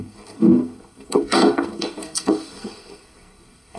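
Early-1960s Hagström acoustic guitar being turned over on a padded workbench: a string of knocks and rubs from the wooden body and neck, with brief ringing from the strings, loudest about one and a half seconds in.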